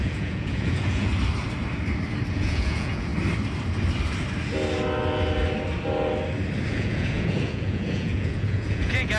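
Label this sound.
freight train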